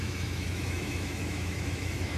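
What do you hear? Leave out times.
An engine running steadily at idle.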